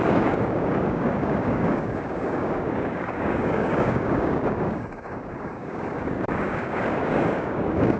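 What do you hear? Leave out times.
Wind rushing over a helmet-mounted camera's microphone while skiing downhill, mixed with the hiss of skis scraping over firm snow, swelling and easing from turn to turn.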